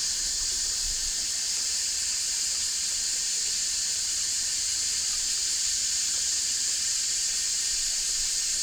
泉源橋, 大溪區承恩路 - On the bridge
Stream sound, Cicada cry, Traffic sound, On the bridge